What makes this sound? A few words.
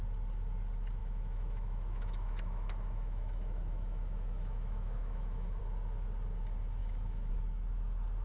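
breaker lugs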